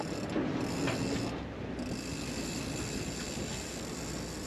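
Big-game conventional lever-drag fishing reel being cranked against a hooked fish, its gears giving a steady mechanical whir, over a steady low drone from the boat.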